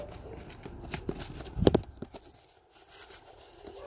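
Handling noise from cardboard boxes and papers being moved: light rustles and clicks, with one louder knock about two seconds in.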